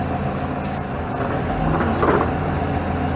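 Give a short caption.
Laurini Muletrax 2500 crawler carrier's diesel engine running steadily while its hydraulic crane boom is raised and extended.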